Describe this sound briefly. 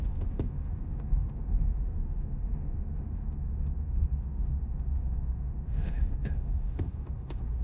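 Lexus SC300's 2JZ straight-six engine running while driving, heard from inside the cabin with road rumble.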